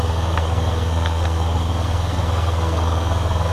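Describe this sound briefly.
Cessna 152's four-cylinder Lycoming engine and propeller droning steadily in cruise flight, heard from inside the cockpit.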